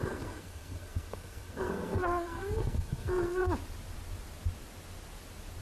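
A cat meowing twice: a longer meow that falls in pitch about one and a half seconds in, then a shorter one about three seconds in, over a steady low hum.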